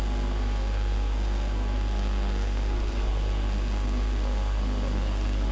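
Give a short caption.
Steady low hum with faint hiss: constant background noise of the recording, with no other event.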